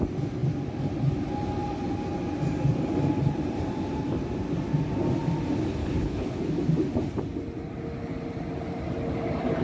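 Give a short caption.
ICE high-speed trains passing close by: a steady rumble of wheels on rails with a rhythmic clatter as the wheelsets cross the rail joints.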